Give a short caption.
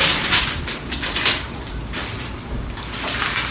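Sheet of white wrapping paper rustling and crinkling in irregular bursts as a burrito is rolled up in it by hand.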